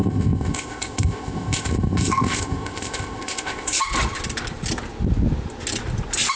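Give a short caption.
Trials bike hopping and landing on concrete and pallet obstacles: a dense run of sharp knocks, clicks and rattles with a few brief squeaks.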